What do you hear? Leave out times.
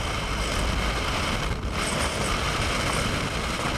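Motorboat engine running steadily at low speed.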